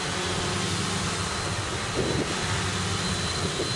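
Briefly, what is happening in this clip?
HB7 CFo1 FPV multirotor's electric motors and propellers whirring steadily in flight.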